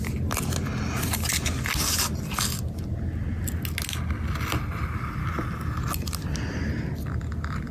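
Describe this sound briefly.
Thin metal foil tape crinkling and clicking as it is handled.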